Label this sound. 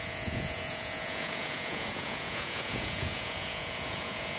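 pressure washer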